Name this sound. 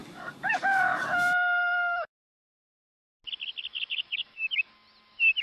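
rooster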